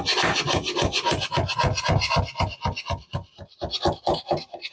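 A white plastic wedge tool scraping rapidly back and forth over static cling window film, tucking the film's edge into the window frame's lip. The strokes come about eight a second, then thin out and grow fainter over the last couple of seconds.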